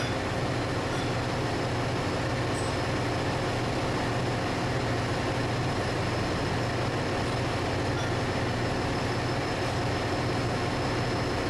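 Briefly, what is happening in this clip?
Steady loud drone of ship engine-room machinery, an even hum that does not change.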